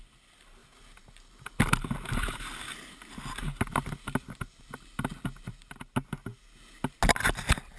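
Snow scraping and hissing under a rider's edges while sliding down a packed slope, with irregular knocks and heavy thumps of the body-mounted camera, loudest in a scrape a couple of seconds in and in thumps near the end.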